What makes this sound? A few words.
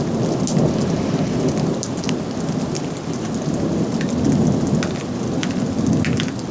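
thunderstorm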